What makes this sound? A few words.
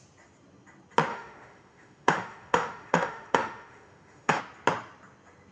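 milk pitcher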